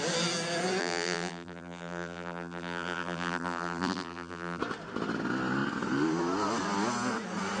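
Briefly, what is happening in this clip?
Two-stroke motocross bike engines revving hard, their pitch rising and falling with gear changes and throttle as several bikes pass one after another through a dirt-track corner.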